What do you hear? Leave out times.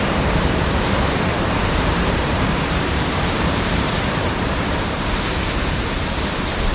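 Rough sea surf with a steady rush of waves, and wind buffeting the microphone.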